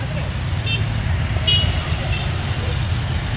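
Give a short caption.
Street traffic: motorbike and car engines running and passing on a road, a steady hum under road noise.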